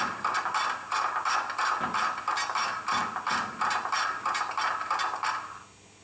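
Recorded sound of a British Rail class 08 diesel shunter's fuel hand-priming pump being worked: a quick, regular run of mechanical clacks, played back through the small speaker of a OO-gauge model's Zimo sound decoder. The pumping stops about five and a half seconds in.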